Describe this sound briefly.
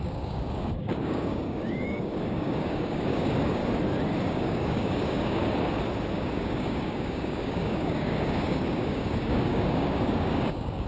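Wind rushing over the microphone of a paraglider in flight. Short rising chirps come and go.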